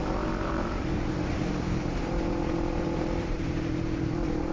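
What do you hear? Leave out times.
Sport motorcycle engine running steadily at highway speed.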